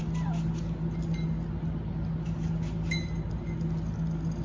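Light clinks and ticks of a utensil and small ceramic saucers as pets eat from them, over a steady low hum. A couple of short high squeaks come near the start.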